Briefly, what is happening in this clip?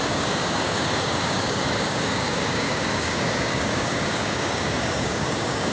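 Muddy flash-flood torrent rushing down a river channel: a steady, unbroken roar of water.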